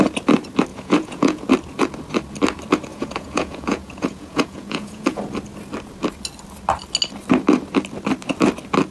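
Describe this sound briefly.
Close-miked chewing of a lump of dry clay.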